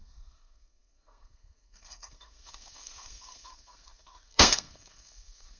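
A rooster ring-necked pheasant flushes with a rush of wings and a quick run of cackling notes. About a second later a shotgun fires once, sharply and loudly.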